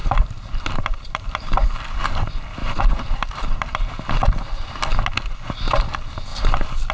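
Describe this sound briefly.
Skis sliding and scraping over packed snow on a downhill run.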